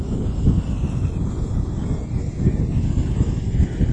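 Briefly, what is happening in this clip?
Gusty wind buffeting the microphone in a steady low rumble, over small waves washing against shoreline rocks.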